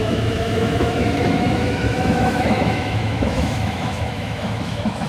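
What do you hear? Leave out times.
Stockholm metro train pulling out of the station and speeding up, with its motor whine rising in pitch over the rumble of wheels on rail.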